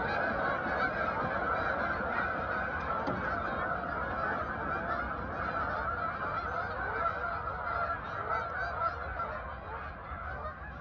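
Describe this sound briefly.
A large flock of geese honking continuously in a dense, overlapping chorus.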